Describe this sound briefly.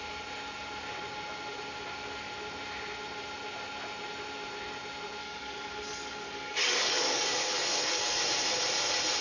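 Rottler F90Y CNC mill's end mill cutting the engine block deck around a water hole: loud, steady, hissy cutting noise over a steady spindle whine.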